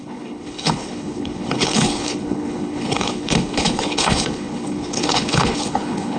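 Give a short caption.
Kitchen knife dicing a red onion on a cutting board.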